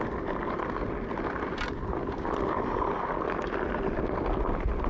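Board rolling over rough ground, a steady low rumble broken by scattered small knocks from bumps, with wind rushing over the helmet-mounted microphone.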